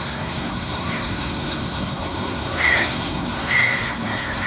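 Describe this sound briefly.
Wild birds calling.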